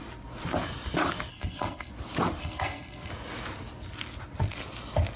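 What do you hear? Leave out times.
Wooden spoon stirring a thick cream-cheese, shredded chicken and cheddar mixture in a metal mixing bowl: irregular knocks and scrapes of the spoon against the bowl.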